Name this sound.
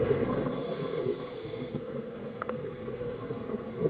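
scuba bubbles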